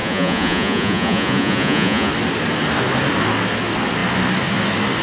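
City street traffic: a steady rumble of vehicle engines with a low hum and general road noise.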